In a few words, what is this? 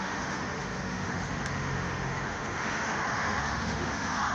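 dog splashing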